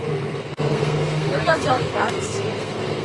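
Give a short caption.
Steady low drone of a transit bus running, heard from inside the cabin, with voices talking over it.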